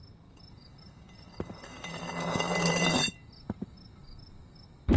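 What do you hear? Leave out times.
Crickets chirping steadily in the background.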